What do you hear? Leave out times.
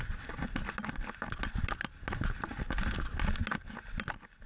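Rapid, irregular knocking, clicking and rubbing from an action camera strapped to a running, playing dog, the camera housing jostled with every move.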